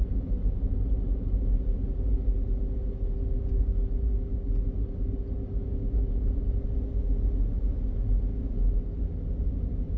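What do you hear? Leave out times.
Car driving along a paved road: steady low rumble of tyre and engine noise, with a faint steady hum over it.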